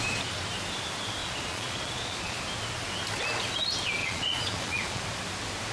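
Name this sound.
songbird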